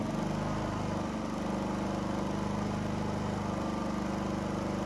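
Pulsar G450RN inverter generator's single-cylinder four-stroke engine running steadily, its speed shifting in the first second or so and then holding even. It is running with the overfilled crankcase oil drained back toward the proper level, the overfill being what the owner took for the culprit.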